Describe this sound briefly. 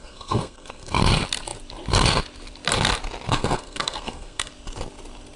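Teeth biting into chunks of hard freezer frost: a long run of sharp, crisp crunches, one bite after another at an uneven pace.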